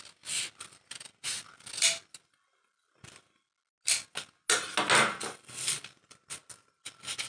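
Large tailor's shears snipping through stiff buckram in a run of short cuts. There is a pause of about a second and a half in the middle, and the loudest snips come just after it.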